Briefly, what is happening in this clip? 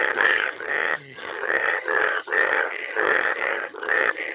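Breeding chorus of male Indian bullfrogs, several calling at once with their vocal sacs inflated: overlapping runs of rapidly repeated croaks.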